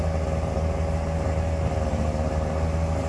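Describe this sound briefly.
Small ultralight aircraft engine running steadily.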